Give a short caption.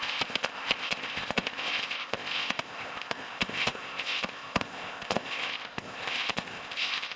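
Fireworks display in full barrage: many sharp bangs in quick, continuous succession over a steady crackling hiss.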